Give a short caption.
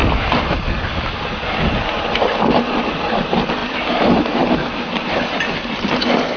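Fezzari Wasatch Peak hardtail mountain bike rolling down a steep, loose rocky trail: a continuous rumble of tyres over gravel and rock with frequent rattles and clicks from the bike.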